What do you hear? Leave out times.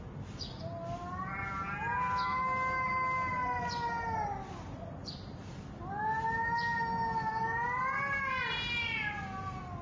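Two cats squaring off, yowling at each other: long, wavering threat yowls that rise and fall in pitch, about five of them.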